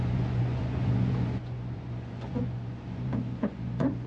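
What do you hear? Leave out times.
Boat's diesel engines running steadily, a constant low hum.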